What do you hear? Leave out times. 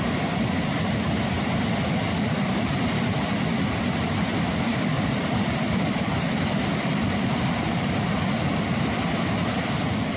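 Victoria Falls, the Zambezi's water plunging into the gorge.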